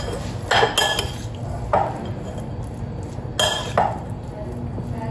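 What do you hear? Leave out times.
A metal utensil clinking against a glass mixing bowl while orzo and grated carrot are stirred together, about six sharp clinks at uneven intervals, each ringing briefly.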